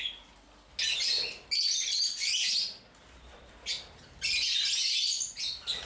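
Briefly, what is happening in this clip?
A flock of lovebirds chattering with high-pitched squawks and chirps almost without pause, with wing flaps as they fly down to the food dishes.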